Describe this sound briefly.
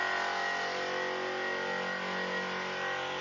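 Impact wrench running car wheel bolts out and back in, in repeated spells of whirring and hammering rattle, with a few sharp clanks between spells.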